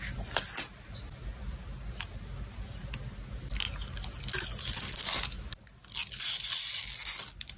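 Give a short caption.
A photocard being handled in clear plastic sleeves: plastic rustling and rubbing as the card slides in.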